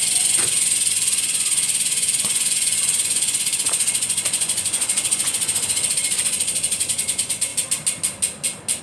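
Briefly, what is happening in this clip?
The freehub of an AMP Prime 45C rear wheel buzzing as the wheel coasts freely, its pawls clicking so fast that the ticks run together.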